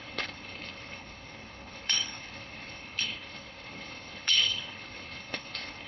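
Metal tablespoon clinking against a small ceramic bowl as spoonfuls of sauce are tipped in: about seven short, sharp clinks, each ringing briefly, the last three close together near the end.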